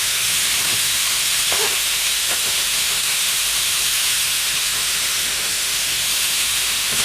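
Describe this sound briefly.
Beef, vegetables, fried tofu and shredded kombu sizzling steadily in a frying pan over a gas burner.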